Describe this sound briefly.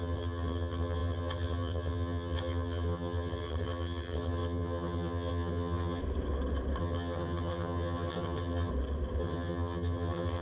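A bicycle rolling along paved paths, heard through a camera riding on it: a steady low rumble with tyre noise and frequent small rattling clicks.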